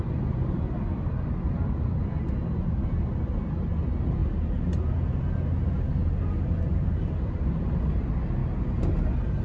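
1973 Plymouth 'Cuda's 340 V8 and its tyres at a steady cruise, heard from inside the cabin: a steady, low engine and road noise.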